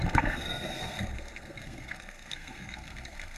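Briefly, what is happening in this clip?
Scuba diver breathing through a regulator underwater.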